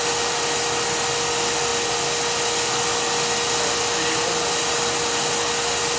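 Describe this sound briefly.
GMP SG-1000/400 hydraulic surface grinder running with its spindle motor and hydraulic pump on and the table traversing: a steady whir with one constant hum-like tone.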